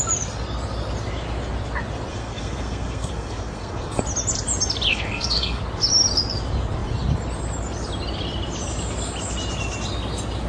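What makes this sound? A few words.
songbird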